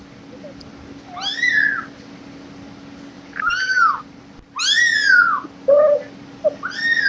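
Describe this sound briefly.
Newborn kittens mewing.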